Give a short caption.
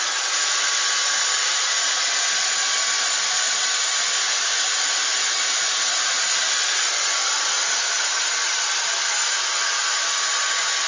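Handheld hair dryer running steadily, blowing on a wet dog's coat: an even hiss with a faint steady whine under it.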